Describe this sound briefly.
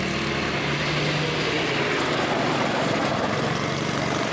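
Honda cadet kart's small single-cylinder four-stroke engine running at speed on the track.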